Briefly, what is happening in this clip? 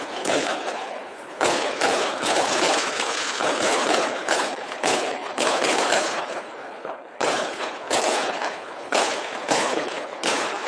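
Fireworks going off without a break: rockets bursting among many other bangs and crackles.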